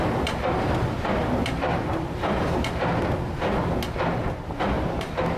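PS Waverley's three-cylinder triple-expansion diagonal steam engine running steadily under way, its cranks and rods turning with a regular rhythm of clanks and sharp metallic clicks, about two knocks in each cycle of a little over a second.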